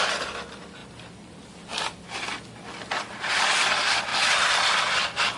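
Dry linguine sliding and rattling out of its cardboard box into a plastic-lined crock pot: a few short scrapes, then a longer rustling run of strands spilling in.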